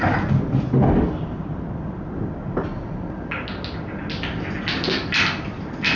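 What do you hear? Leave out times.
Wooden ball-track tower cat toy.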